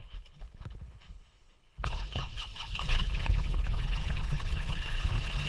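Longtail boat engine starting abruptly about two seconds in, after a few light knocks, then running steadily and getting louder a second later.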